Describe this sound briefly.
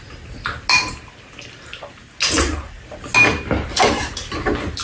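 Metal chopsticks clicking and tapping against dishes on a table, scattered irregular clinks, a few with a short ring, along with eating noises.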